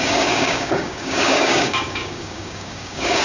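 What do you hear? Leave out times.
Wheel hub of a 1967 Sears Suburban garden tractor slid back and forth on its axle shaft.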